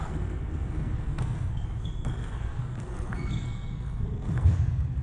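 Table tennis ball clicking off paddles and the table during a rally, irregular sharp ticks over a steady low hum of a large hall, with a few short high squeaks.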